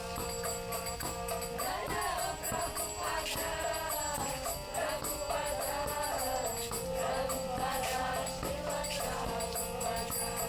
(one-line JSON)
{"title": "Moscow, Filevskaya naberezhnaya - Hare Krishnas in the Rain", "date": "2011-08-20 20:10:00", "description": "Hare Krishnas, Park, Quay, Rain\nMarantz PMD-661 int. mic.", "latitude": "55.74", "longitude": "37.46", "altitude": "131", "timezone": "Europe/Moscow"}